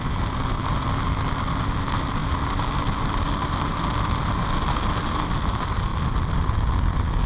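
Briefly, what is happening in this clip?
Open-wheel single-seater race car driving, heard from the cockpit: a steady engine rumble mixed with a rush of wind noise, with a faint thin tone that slowly rises in pitch.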